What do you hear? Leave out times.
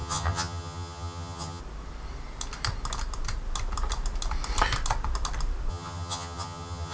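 Computer keyboard keys pressed in small, irregular clusters of sharp clicks, over a faint steady low hum.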